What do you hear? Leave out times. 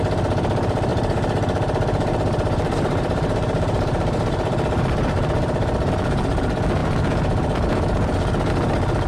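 Motorized outrigger boat's engine running loudly and steadily.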